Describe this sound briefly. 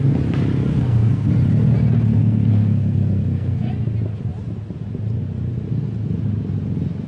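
A motorbike engine running nearby, a loud low hum that rises and falls in pitch.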